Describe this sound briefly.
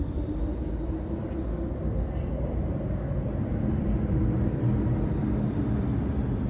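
MTR Kwun Tong line M-train running, heard from on board.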